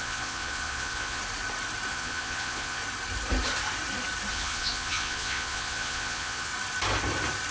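Chicken pieces and tomato sauce simmering in a frying pan, a quiet steady bubbling, with a single sharp knock about seven seconds in and a softer one about three and a half seconds in.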